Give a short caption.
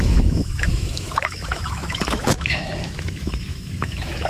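Shallow muddy water sloshing and splashing in short irregular bursts as someone wades and reaches into it by hand, grabbing for a bullfrog.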